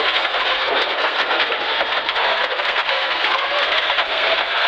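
Rally car at full speed on a loose gravel road, heard from inside the cabin: the engine runs hard under a loud, constant crackle of stones and grit pelting the underbody and wheel arches.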